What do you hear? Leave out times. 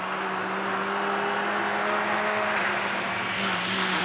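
Subaru Impreza rally car's flat-four engine running hard on a snow stage.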